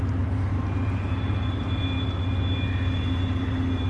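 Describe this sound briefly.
Canadian Pacific freight train rolling past, with a steady low rumble of its cars on the rails.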